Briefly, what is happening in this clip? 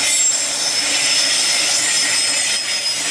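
Grain hopper wagons rolling past on the rails: a steady rush of wheels on track, with thin, high wheel squeals that come and go.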